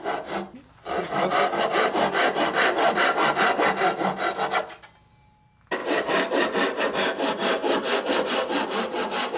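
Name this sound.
hand saw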